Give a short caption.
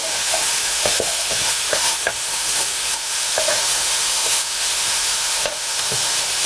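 Diced onion, carrot and bacon sizzling in bacon fat in a Trangia pan, with a wooden spoon stirring them round and making frequent short scrapes and knocks against the pan.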